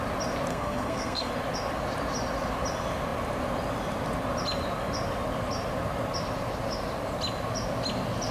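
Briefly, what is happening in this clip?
A distant CSX freight train approaching.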